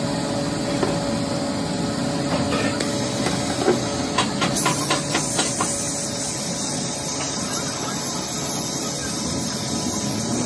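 Gas torch flame hissing steadily as it melts lead over the lugs of a lead-acid battery plate group clamped in a jig, fusing them into a connecting strap. A few sharp metal clicks and taps come in the first half.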